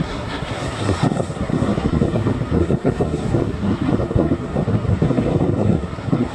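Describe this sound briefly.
Wind buffeting the camcorder microphone on an open boat, in gusts that rise and fall, over the wash of choppy sea water.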